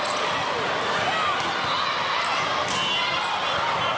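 Volleyball rally on a hardwood gym court: a steady din of many voices, a couple of sharp ball contacts, and sneakers squeaking on the floor near the end.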